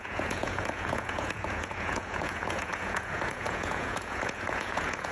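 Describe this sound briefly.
Audience applauding steadily, with many single sharp claps from close by standing out of the general clapping.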